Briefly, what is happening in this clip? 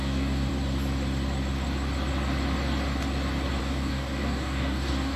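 An engine idling steadily, a low, even hum that does not change.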